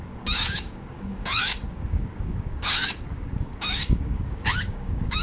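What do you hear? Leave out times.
Hungry parrot chicks giving food-begging calls while being hand-fed formula from a spoon.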